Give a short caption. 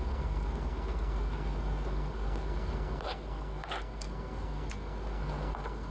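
Close-miked chewing and wet mouth sounds of a man eating raw beef salad with crisp herbs, with a few sharp clicks and taps, over a steady low hum.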